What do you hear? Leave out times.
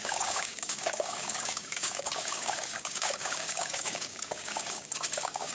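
Cement-and-sand chunks crunching and crumbling in the hands, the crumbs dropping and splashing into water in a basin, in a dense, irregular run of crackles.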